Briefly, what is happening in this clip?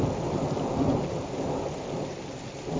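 Thunder: a rolling rumble dies away.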